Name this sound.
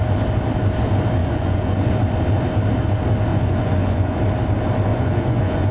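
machinery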